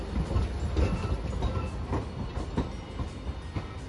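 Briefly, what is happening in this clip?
Hiroden Green Mover LEX low-floor tram rolling into the stop and slowing down, with a low rumble and repeated clicks of its wheels on the rails.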